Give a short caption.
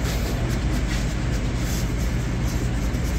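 Steady room noise: a low hum under an even hiss, with a few faint ticks.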